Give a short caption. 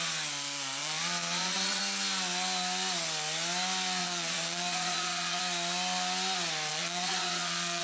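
Gasoline chainsaw idling at low level.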